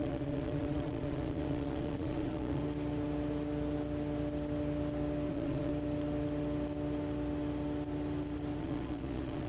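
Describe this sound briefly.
Stick-welding arc with a 1/8-inch 308 stainless electrode at about 127 amps, hissing and crackling steadily during a vertical-up pass, over a steady machine drone.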